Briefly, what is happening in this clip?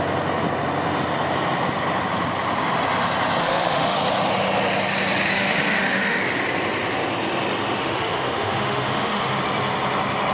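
Vintage farm tractors' diesel engines running steadily as they drive along a road.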